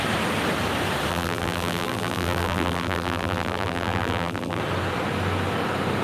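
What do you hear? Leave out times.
Traffic on a wet street, tyres on the wet pavement.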